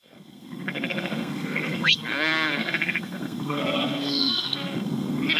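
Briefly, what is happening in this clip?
A herd of goats bleating, several calls overlapping.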